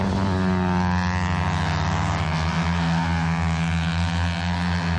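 Racing motorcycle engine at high revs as a bike rides past on the circuit, one loud steady note that cuts off suddenly near the end.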